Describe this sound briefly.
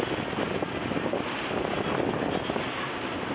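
Heavy storm rain and wind hitting a car, heard from inside the cabin: a steady, dense rush of noise.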